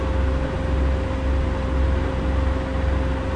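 Steady low hum and hiss with a faint steady high tone running under it: the background noise of the recording setup, with no distinct event.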